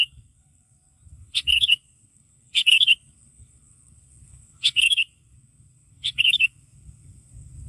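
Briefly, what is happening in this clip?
Sooty-headed bulbul calling.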